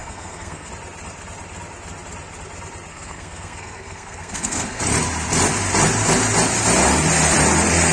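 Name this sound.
motorcycle engine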